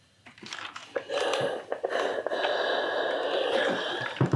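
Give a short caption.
Clothes iron sliding back and forth over knit fabric on a sleeve roll, with the fabric rustling as hands shift it.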